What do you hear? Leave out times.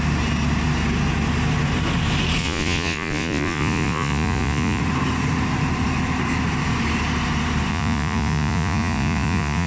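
JCB 205 tracked excavator's diesel engine running steadily under load as the machine creeps forward onto a flatbed truck.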